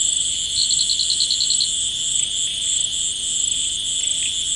Koforidua, Ghana - Suburban Ghana Soundscapes 2
A part of field recordings for soundscape ecology research and exhibition.
Rhythms and variations of vocal intensities of species in sound.
Recording format AB with Rode M5 MP into ZOOM F4.
Date: 19.04.2022.
Time: Between 10 and 12 PM.
New Juaben South Municipal District, Eastern Region, Ghana